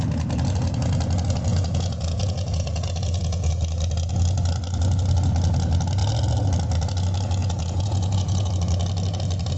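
Race pickup's engine idling at the starting line of a sand drag strip, a steady low rumble with small shifts in pitch.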